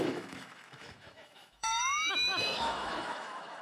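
Studio audience laughter that fades out, then a sudden loud whoop about two seconds in, its pitch sliding upward.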